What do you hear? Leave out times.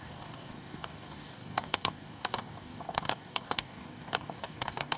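A steady engine hum.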